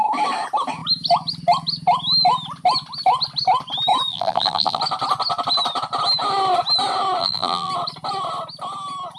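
White-breasted waterhens calling: rapid repeated 'ruak-ruak' notes, several a second and overlapping, with a low steady hum underneath from about a second in.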